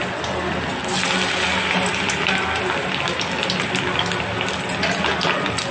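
Chicken pakoda pieces deep-frying in hot oil in a kadai: a steady sizzle with many sharp crackles and pops, busier from about a second in.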